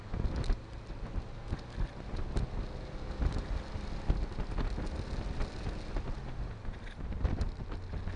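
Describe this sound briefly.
Wind buffeting and rumbling on a small camera's microphone in an open-top buggy on the move, with crackling gusts throughout and the buggy's engine running underneath.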